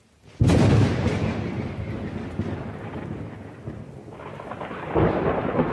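A thunderclap hits a little under half a second in and rumbles away over several seconds under a steady hiss of rain, then a second rumble of thunder swells near the end.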